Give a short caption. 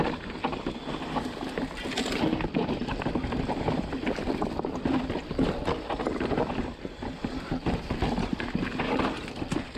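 Mountain bike descending rocky singletrack: tyres crunching and knocking over loose rock, with the chain and frame rattling at each hit.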